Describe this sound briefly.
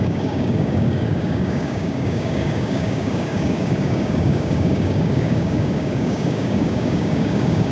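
A moving train's steady low rumble, heard from on top of a carriage, unbroken throughout.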